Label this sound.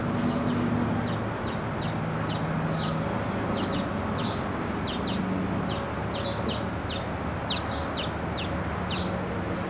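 bird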